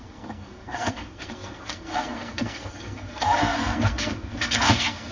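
A puppy's claws scratching and tapping on the plastic grille floor and glass wall of a display case, in scattered short scrapes with a longer scrabble near the middle.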